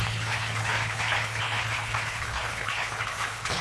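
A congregation clapping steadily in applause, with a faint low hum underneath.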